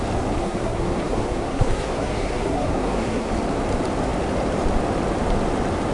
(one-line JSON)
{"title": "neoscenes: coming down scree slope", "date": "2009-06-20 17:05:00", "latitude": "38.82", "longitude": "-107.30", "altitude": "2598", "timezone": "US/Mountain"}